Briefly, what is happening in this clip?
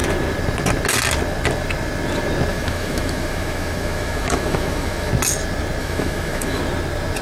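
Scattered clicks and knocks of a remote control's plastic parts being pried apart and handled: the circuit board, LCD frame and rubber keypad coming out of the casing and being set down on a silicone mat.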